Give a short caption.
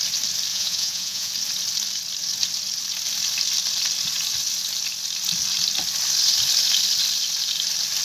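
Meatballs sizzling in hot oil in a frying pan, a steady hiss with occasional small pops.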